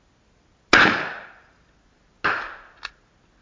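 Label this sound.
rifle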